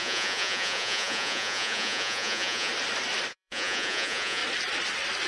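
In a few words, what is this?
rain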